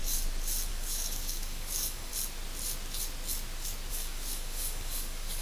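Portland Razor Sprite straight razor scraping stubble off a lathered neck in short strokes, about three a second, with a steady low hum underneath.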